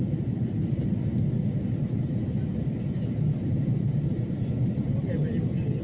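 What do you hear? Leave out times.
Steady drone of an airliner in flight, its engine and airflow noise heard inside the passenger cabin.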